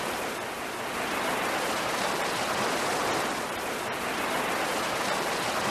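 A steady, even hiss like rushing water.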